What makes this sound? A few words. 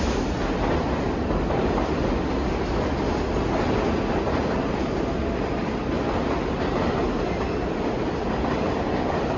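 subway train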